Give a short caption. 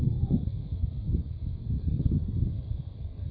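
Wind buffeting the microphone: an uneven, gusty low rumble, with a faint steady hiss above it.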